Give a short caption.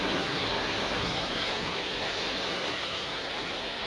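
Sea surf washing against the breakwater rocks.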